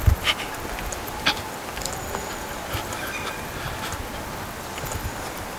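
Footsteps on outdoor paving, irregular low thumps with a few faint clicks, over steady outdoor background noise.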